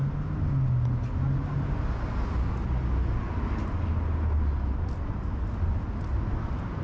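Steady low rumble of motor vehicle traffic.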